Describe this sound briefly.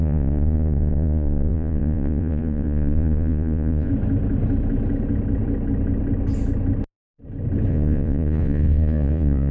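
Interior sound of a Mercedes-Benz Citaro bus on the move: its OM457LA straight-six diesel engine running.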